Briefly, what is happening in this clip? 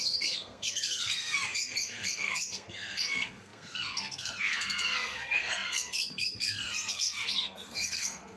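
Alexandrine parakeet chicks squawking almost without a break: many harsh, overlapping calls, the food-begging cries of hand-reared chicks at feeding time.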